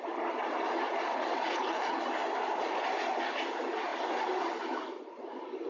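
Portuguese electric commuter train running along the track, heard from inside the carriage: a steady rumble of wheels on rails with faint rail-joint clicks. Around five seconds in the noise eases and turns duller.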